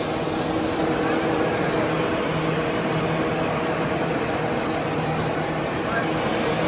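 Several radial air movers running together: a steady rush of blown air over a low, even motor hum.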